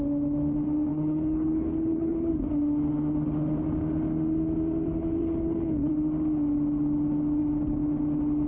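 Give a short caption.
Suzuki Bandit 600's inline four-cylinder engine pulling hard at high revs while the bike is ridden on track, its pitch rising and falling as it accelerates through bends.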